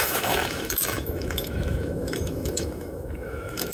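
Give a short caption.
Steel tire chains clinking and rattling as the links are pulled and worked by hand on a garden tractor tire to take up slack, in irregular sharp clinks.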